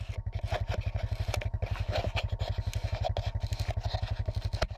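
ATV engine running steadily under way with a rapid, even pulsing, with scattered knocks and rattles from the machine riding over a rough dirt trail.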